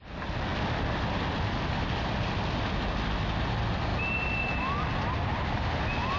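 Road traffic crossing a wet, flooded intersection: a steady wash of vehicle engines and tyres hissing through standing water. A few brief high whistles sound about two-thirds of the way in.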